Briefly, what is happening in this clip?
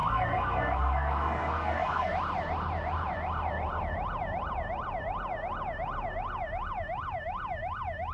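Police car sirens on a fast warble.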